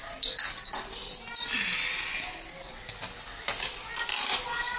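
Steel spoon clinking and scraping against a metal kadai in a few separate knocks, with grated coconut tipped in from a bowl near the end.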